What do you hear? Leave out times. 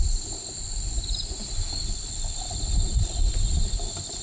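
A steady high insect drone with a few faint distant bird chirps, broken by low rumbling at the microphone.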